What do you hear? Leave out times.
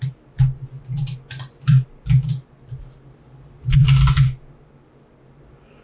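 Computer keyboard and mouse clicks: a few scattered single clicks and key presses.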